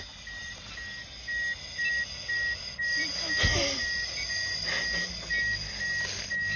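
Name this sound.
breathalyzer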